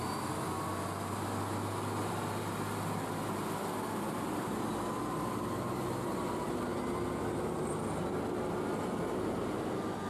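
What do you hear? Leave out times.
UD Quester heavy trucks' diesel engines running as the trucks pull along the road: first a GWE 370 with its GH11E engine.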